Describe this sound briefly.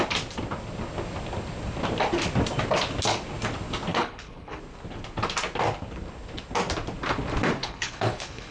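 Hailstorm: hailstones striking the window and roof as scattered sharp knocks over a rush of hail and rain.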